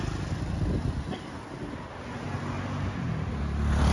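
Road traffic passing close by: a motorbike and car go by at the start, then a car's engine grows louder and passes near the end.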